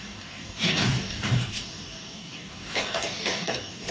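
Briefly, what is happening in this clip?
Scattered light clicks and knocks of kitchen handling, a few short strokes spread irregularly.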